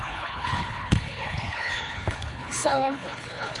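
Volleyballs being hit and bouncing in a large gym, with one sharp smack of a ball about a second in and a softer one a second later, over the chatter of players' voices.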